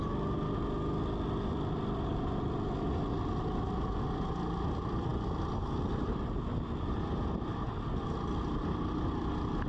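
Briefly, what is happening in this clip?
Go-kart running flat out around a track, its motor note slowly rising and falling with speed through the corners, over a steady dense rushing noise.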